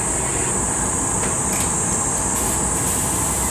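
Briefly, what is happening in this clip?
Steady roar of a gas-fired glassblowing furnace.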